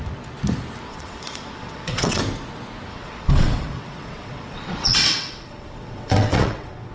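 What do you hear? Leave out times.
Kitchen handling sounds: a string of separate knocks and clunks as a wood cookstove is stoked and an enamel stovetop percolator is handled.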